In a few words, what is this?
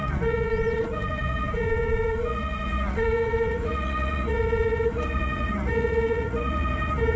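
siren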